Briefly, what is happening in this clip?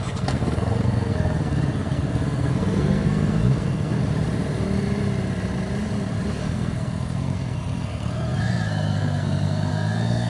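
Several sport motorcycles running at low speed and idling, their engines rising and falling in pitch as the throttles are blipped.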